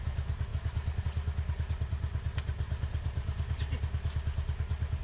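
A small boat engine running steadily, a loud, even low chugging at about ten beats a second.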